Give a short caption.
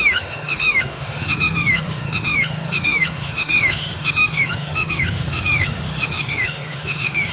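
A flock of birds calling as they fly over.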